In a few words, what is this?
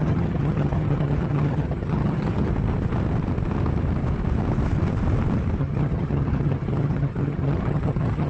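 motorcycle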